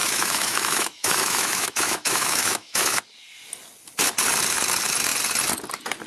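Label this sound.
impact wrench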